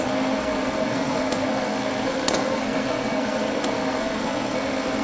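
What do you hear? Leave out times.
A computer mouse clicking a few times, spaced out.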